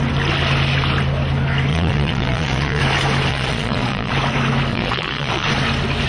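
Swimmers splashing through sea water, with a louder splash about four and a half seconds in, over a steady low motor hum.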